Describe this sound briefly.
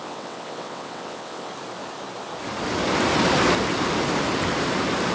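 Mountain stream water rushing over rocks, a steady noise.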